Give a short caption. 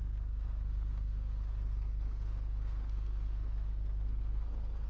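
Steady low rumble of a vehicle running, heard from on board.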